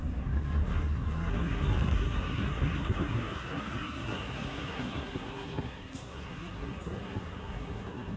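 Moving bus heard from inside: low engine and road rumble, with a rushing hiss of wind and tyre noise that swells about one and a half seconds in and eases off around six seconds.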